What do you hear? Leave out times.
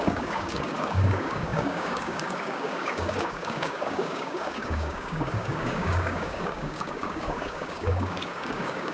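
Small sea waves lapping and trickling among shore rocks: a steady wash of water with faint scattered ticks and splashes.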